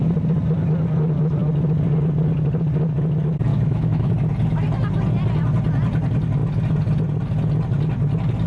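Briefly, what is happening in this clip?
Chevrolet V8 idling steadily.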